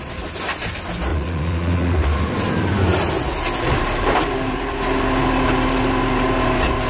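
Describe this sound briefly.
Side-loading recycling truck driving up and stopping at the kerbside bins, its engine getting louder as it comes in.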